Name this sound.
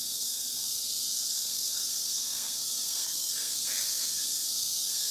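insects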